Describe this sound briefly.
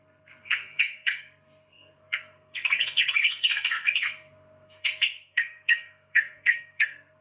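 Yellow-vented bulbul (trucuk) singing.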